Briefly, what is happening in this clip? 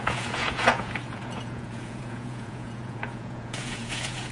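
Plastic packaging crinkling and rustling in two bursts, with scattered light clicks and taps, all over a steady low hum.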